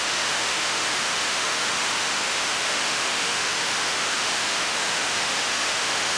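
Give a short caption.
Korean launch vehicle's third-stage 7-tonne-class liquid-fuel rocket engine firing steadily in a long-duration hot-fire test: a loud, even rushing hiss of exhaust, strongest in the upper range.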